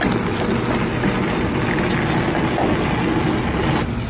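Lit propane grill burners with a steady rushing of gas flames. A few short sharp clicks come through it, the loudest about three seconds in.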